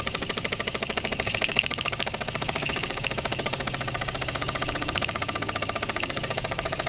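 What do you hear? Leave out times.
Restored 1960s Mamod SE2 model steam engine running steadily under steam, its oscillating cylinder and spinning flywheel giving a rapid, even chuffing beat.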